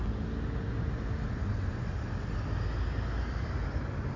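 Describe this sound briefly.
Street traffic noise: cars passing on a city road.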